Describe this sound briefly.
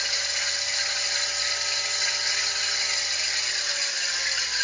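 TM4 electric drive unit spinning on a test bench, its motor and gearbox giving a steady whine that creeps slowly up in pitch.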